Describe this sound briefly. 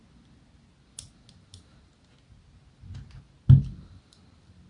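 Scattered small metallic clicks and taps from a disassembled padlock body being worked with a shim and turned to free the shackle.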